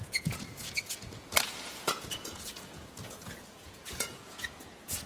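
Badminton rally: about five sharp cracks of rackets striking the shuttlecock at uneven intervals, with short high squeaks of court shoes on the mat between the shots.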